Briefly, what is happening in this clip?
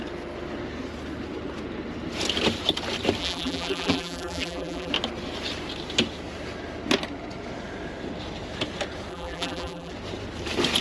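Boat engine running steadily, with repeated sharp knocks and clatter of gear being handled on deck, bunched into two busier spells.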